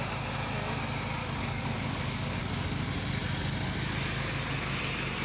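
Small lawn mower engine running steadily with an even, pulsing hum.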